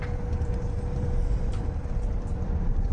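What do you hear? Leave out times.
Steady low road and engine rumble inside a Toyota car's cabin at highway speed, with a faint steady hum above it and a few light clicks.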